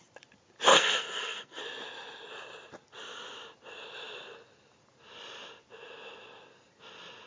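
A person breathing heavily, a run of audible breaths about once a second, with one loud sudden sound about half a second in.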